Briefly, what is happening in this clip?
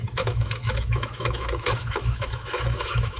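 Irregular light clicks and taps of a screwdriver and fingers working small screws and cable connectors on a computer motherboard, under a faint steady low hum.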